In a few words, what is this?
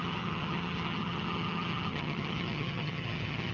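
diesel engine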